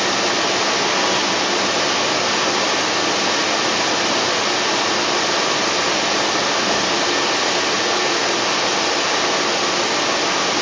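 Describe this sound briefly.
Steady cabin noise inside a 2010 NABI 31-LFW transit bus, from its Cummins L Gas natural-gas engine and ZF automatic transmission.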